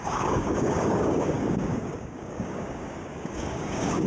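Ocean surf: a wave breaks and washes up the beach, swelling about a quarter second in and fading over the next couple of seconds, then another wash rises near the end.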